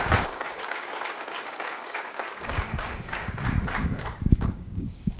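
Congregation applauding, the clapping thinning out and dying away near the end.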